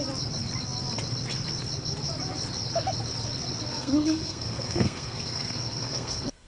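Steady high-pitched chirring of insects, which cuts off abruptly near the end.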